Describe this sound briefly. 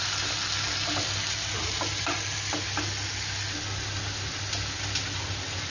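Food sizzling as it cooks on a stove: a steady hiss with a low hum beneath it and occasional clicks and knocks.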